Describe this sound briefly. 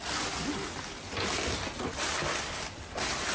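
Thin plastic shopping bag crinkling and rustling in a run of bursts as it is handled and rummaged through.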